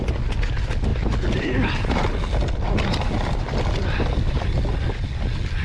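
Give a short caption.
Hardtail mountain bike riding fast down a rough trail: continuous clattering and knocking from the bike over the bumps, with a heavy rush of wind and rumble on the camera microphone.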